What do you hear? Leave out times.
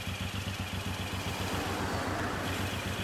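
Suzuki Boulevard M109R's 1,783 cc V-twin idling steadily.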